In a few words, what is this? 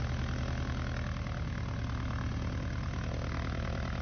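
aircraft engine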